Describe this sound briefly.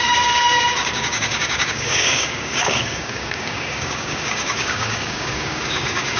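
Coloured pencil rubbing and scratching on paper in steady shading strokes.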